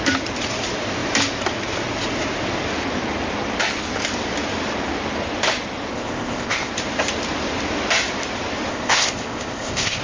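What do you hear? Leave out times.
A blade chopping into green bamboo stalks.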